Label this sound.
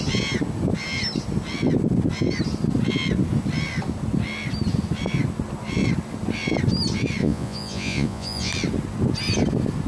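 bird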